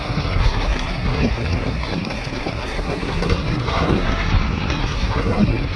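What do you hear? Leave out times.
Wind rushing over the microphone while a mountain bike rides down a dirt enduro trail.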